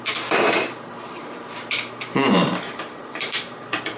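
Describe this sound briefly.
Scattered plastic clicks and knocks from a camera grip's fold-out tripod legs being handled and snapped into place.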